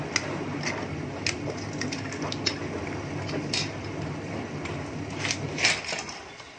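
Small metal torch and valve fittings handled by hand: scattered light clicks and taps, over a steady low hum that drops away near the end.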